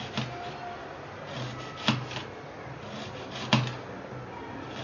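Kitchen knife slicing onion on a plate, the blade knocking sharply on the plate with each cut: a light knock near the start, then two louder ones about one and a half seconds apart.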